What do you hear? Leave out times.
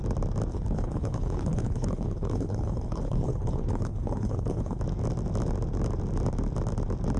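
Wind buffeting the microphone of a moving bicycle rider: a loud, steady low rumble.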